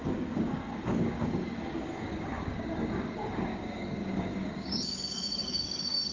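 London Underground S7 Stock train running into the platform, its wheels rumbling with a few clatters. About four and a half seconds in, a loud high-pitched squeal of several tones at once sets in as the train brakes to a stop.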